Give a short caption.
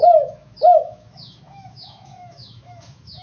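Spotted dove (tekukur) cooing.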